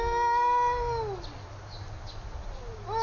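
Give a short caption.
Cats yowling at each other in a face-off.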